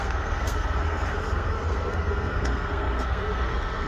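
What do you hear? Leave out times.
Tractor engine running steadily: a continuous low rumble with a faint steady tone above it and a few sharp clicks.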